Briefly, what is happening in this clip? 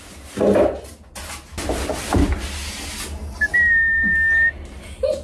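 Cardboard box flaps and plastic wrapping rustling and thudding as a boxed scooter is unpacked.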